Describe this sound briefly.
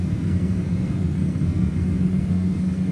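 Boeing 777-300ER's GE90-115B engines at taxi thrust, heard from inside the cabin as a steady low rumble with a faint steady high tone.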